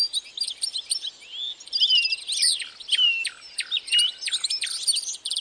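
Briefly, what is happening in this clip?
Several songbirds singing: quick chirps, rapid trills and repeated-note phrases that come in bursts with short pauses, over a faint steady background hiss.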